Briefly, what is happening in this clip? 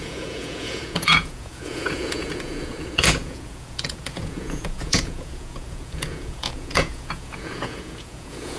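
Scattered light metallic clicks and taps of small hand tools working on a Banham lock cylinder, prying at the little retaining clips on its back. A few sharper knocks stand out.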